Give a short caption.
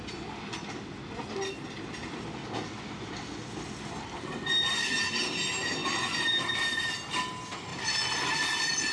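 Freight train of covered hopper cars rolling past.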